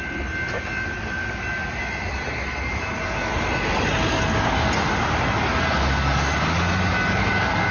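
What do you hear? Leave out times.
San Diego Trolley light-rail train approaching a level crossing.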